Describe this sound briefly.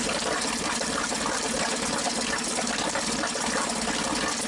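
Tohatsu 9.8 hp four-stroke outboard running at idle in neutral just after a cold start, with water splashing as its cooling water is pumped through.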